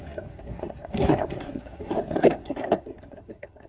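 Knocks and clatter of people moving about and handling gear in a small boat, loudest about a second in and again about two and a half seconds in, then fading away.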